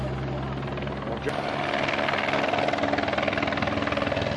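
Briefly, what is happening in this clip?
Helicopter rotor and engine drone overhead, blending into the engines of race-convoy cars and motorcycles passing on the road.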